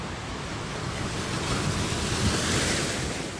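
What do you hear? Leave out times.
Ocean surf: waves breaking and washing in an unbroken rush that rises and falls. Three bigger waves swell and break.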